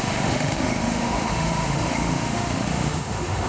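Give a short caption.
Mutt Akita 125's single-cylinder engine running steadily through a slash-cut exhaust freshly repacked with glass fibre packing, which the owner thinks has made it louder.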